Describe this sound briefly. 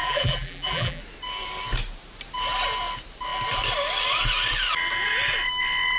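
Axial AX24 micro RC crawler climbing a wooden obstacle: a faint steady high whine from its motor and speed controller, with a lower motor tone rising and falling as the throttle changes.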